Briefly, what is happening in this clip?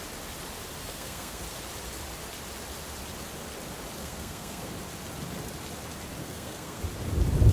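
Steady rain with rolling thunder.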